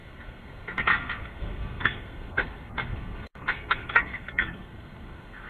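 Light clinks and taps of small hard objects being handled, several in quick clusters, some with a brief metallic ring.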